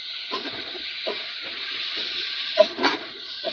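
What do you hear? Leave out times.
Pork pieces sizzling as they fry in a pot, with the spatula scraping and tapping against the pot as they are stirred.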